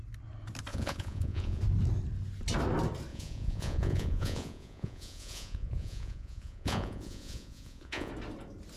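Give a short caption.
Sheet-metal service panel of an outdoor AC condensing unit being handled and pulled off, with irregular scraping, knocks and rattles of thin metal.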